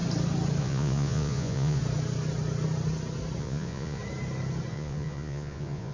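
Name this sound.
vehicle engine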